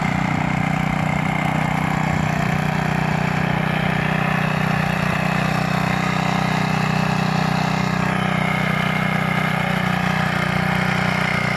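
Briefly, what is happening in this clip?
Small gas engine of an old 1970s Plow Hoss walk-behind tiller running steadily at working speed as it pulls a plow through the soil to form a row.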